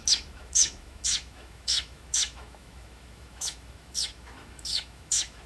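A person chirping with pursed lips in imitation of a pet bird's call: about ten short squeaky chirps, each falling in pitch, in two quick runs with a short pause near the middle.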